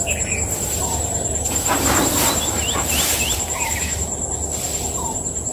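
Steady high-pitched insect trill of crickets or cicadas, with a bird repeating a short call about every second and a half and giving three quick chirps about two and a half seconds in. A louder rustling noise rises about one and a half seconds in and lasts for about a second and a half.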